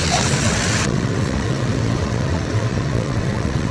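City traffic on wet night streets: a steady low rumble of passing vehicles with a hiss of tyres and rain that drops away abruptly about a second in. A single sharp camera-shutter click comes near the end.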